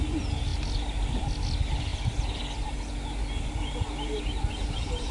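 Birds chirping and trilling over a steady low outdoor rumble with a faint constant hum.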